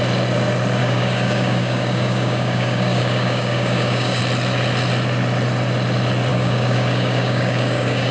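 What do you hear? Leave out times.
Case International 1680 Axial-Flow combine harvesting soybeans.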